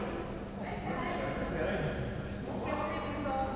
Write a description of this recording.
(binaural) recorded in a church. voices of a large group of French tourists having their lunch in front of the church.